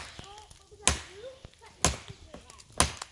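Survival knife blade chopping into a small standing tree trunk: four solid whacks, about one a second, each a sharp knock that dies away quickly.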